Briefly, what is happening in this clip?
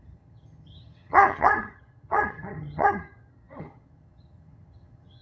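German shepherd barking: about seven loud single barks at uneven intervals, two of them in a quick pair.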